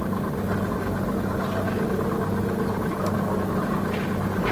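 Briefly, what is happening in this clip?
Steady low electrical hum, with a few faint clicks as a coaxial cable connector is threaded onto a network analyzer's test port.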